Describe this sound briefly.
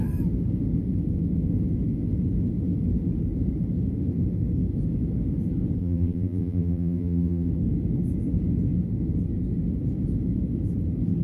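Steady low rumble of a Boeing 737-900ER's CFM56-7B turbofans and rushing airflow heard inside the cabin during the climb-out after takeoff.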